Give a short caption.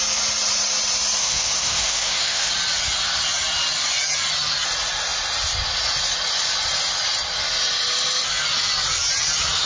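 Handheld electric angle grinder grinding along a long steel knife blade: a steady high grinding hiss over the motor's hum, the hum sagging in pitch now and then as the disc is pressed into the steel.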